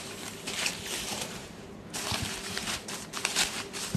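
Bubble wrap crinkling and rustling in irregular bursts as a hand moves it about inside a cardboard box, with a brief lull about two seconds in.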